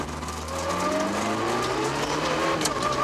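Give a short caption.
Mitsubishi Lancer Evo VII rally car's turbocharged four-cylinder, heard from inside the car. First its tyres crunch over loose gravel at low speed, with stones clicking against the underbody.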